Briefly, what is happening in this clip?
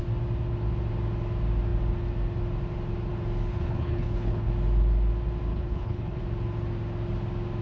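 Steady low mechanical hum with a faint constant whine, like a running engine or motor.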